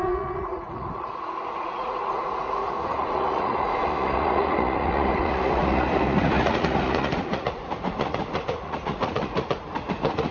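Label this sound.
passenger train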